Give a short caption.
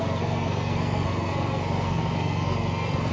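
A motor running steadily with a low hum, over the rush of a fast-flowing creek.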